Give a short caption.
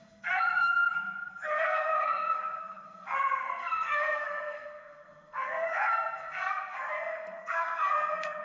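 Deer hounds baying while running a deer.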